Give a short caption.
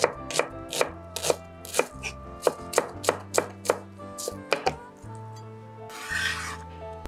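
Chef's knife chopping an onion on a wooden end-grain cutting board.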